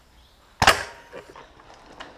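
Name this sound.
airsoft gun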